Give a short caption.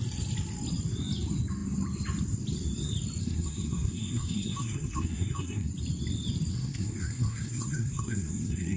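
Waterside countryside ambience: many small birds chirping in short calls and a steady high insect buzz, over a constant low rumble.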